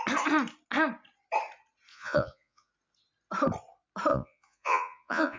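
A person coughing repeatedly: a series of about eight short coughs, the last few coming in a quick run about every half second.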